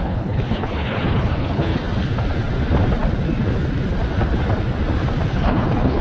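Wind buffeting the microphone of a rider moving along on an electric unicycle: a steady, fluttering low rumble with a few faint ticks.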